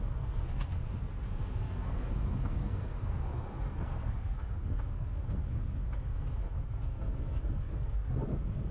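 Wind buffeting the microphone on a moving bicycle: a steady low rumble with a few faint clicks scattered through it.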